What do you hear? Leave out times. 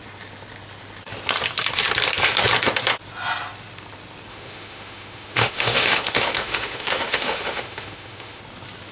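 Egg and bread frying in a nonstick pan, with a slotted spatula scraping and turning it in several short noisy bursts.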